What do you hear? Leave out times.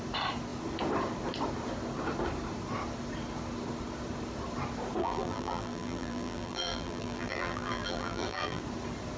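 Metal fork clinking and scraping against a ceramic bowl while eating.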